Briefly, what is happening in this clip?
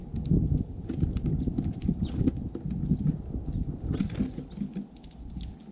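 Small birds feeding right by the microphone: an uneven run of soft taps and knocks as they peck and hop among the seed, with a few short high chirps.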